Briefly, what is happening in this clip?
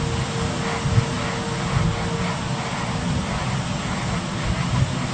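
Steady hiss of venting gas around the space shuttle's main engines on the launch pad, with a faint steady tone underneath that drops out a few times.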